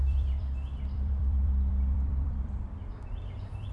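Outdoor ambience under trees: a steady low rumble that eases off about two and a half seconds in, with two pairs of short, high bird chirps.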